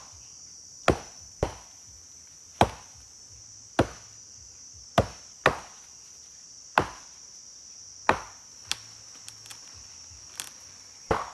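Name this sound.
axe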